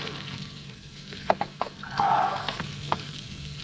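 Fire in an open fireplace crackling and hissing steadily, with several sharp snaps, three close together about one and a half seconds in and another near the end. A short louder sound rises over the hiss just past two seconds in.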